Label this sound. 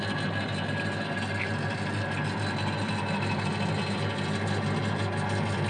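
dough mixer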